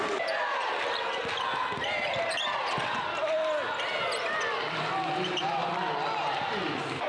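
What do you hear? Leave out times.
Live basketball game sound in a gym: the ball dribbling on the hardwood, shoes squeaking, and players and spectators calling out.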